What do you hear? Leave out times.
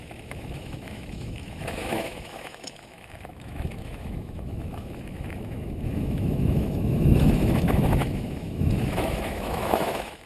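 Mountain bike descending a dirt trail, heard from a helmet-mounted camera: tyres and bike rattling over the ground with wind buffeting the microphone.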